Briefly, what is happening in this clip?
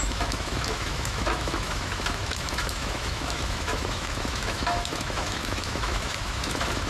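Steady rain falling, with many close drips tapping irregularly on nearby surfaces.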